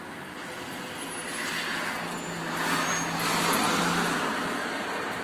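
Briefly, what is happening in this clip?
A motor vehicle passing on the street.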